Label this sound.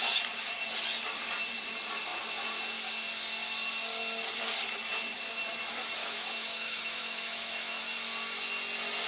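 gyroscope motor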